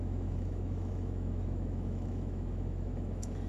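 Steady low hum of a semi-truck's engine heard inside the cab, with a faint click near the end.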